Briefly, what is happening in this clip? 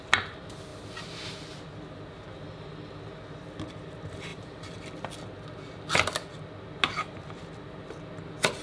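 Purple sprouting broccoli being trimmed on a wooden chopping board.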